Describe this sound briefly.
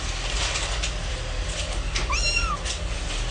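A month-old ginger kitten mewing: a few faint, short, high mews.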